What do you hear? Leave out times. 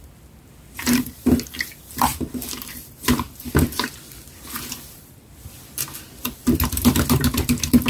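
Hands kneading and squishing clear jelly slime, giving scattered clicks and pops.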